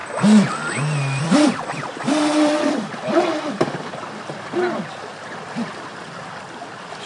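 Rushing water of a storm-swollen creek, with indistinct voices over it for the first five seconds or so.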